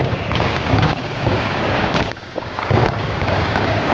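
Echoing sports-hall noise from a handball practice: a steady hiss of the hall with a few sharp thuds of the handball scattered through.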